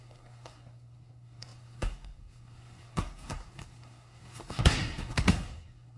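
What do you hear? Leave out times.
Scattered thuds and scuffling of people moving and falling on a training mat over a steady low hum.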